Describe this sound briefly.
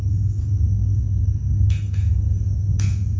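Lego Technic pieces clicking and rattling as they are handled and fitted together.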